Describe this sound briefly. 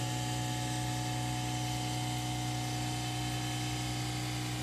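Diamond cut wheel lathe taking a cutting pass across an alloy wheel face: a steady machine hum with a high hiss, the sound of an even tenth-of-a-millimetre cut all across the face.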